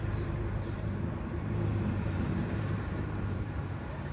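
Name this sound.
vehicle engine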